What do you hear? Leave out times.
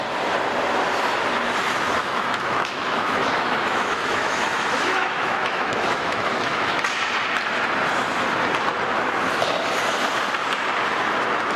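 Ice hockey game noise in an indoor rink: a steady rush of skates scraping the ice and echoing arena noise.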